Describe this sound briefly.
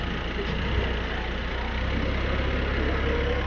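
Forklift engine running steadily as it takes on and carries a load.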